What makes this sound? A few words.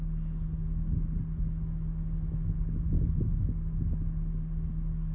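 motor hum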